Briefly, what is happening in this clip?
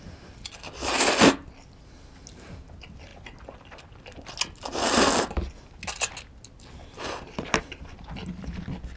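A person slurping instant ramen noodles and chewing, close to the microphone.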